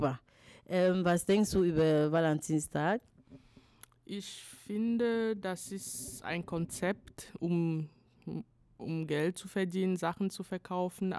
Office of AfricanTide Union, Dortmund - Frauen im Fordergrund....
...Marie talks to Raisa about the importance of International Women’s Day and asks for her experience; Raisa tells what she knows from her native Cameroon where her parents were involved in events for IWD every year...
Dortmund, Germany, 15 February 2018, 12:26